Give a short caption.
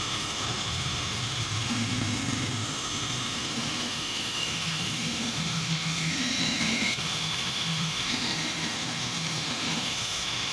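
A low steady hum with a few light clicks.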